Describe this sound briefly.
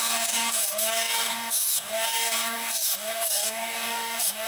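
Drill Doctor 500X drill-bit sharpener's motor running while a badly worn bit is turned against its grinding wheel.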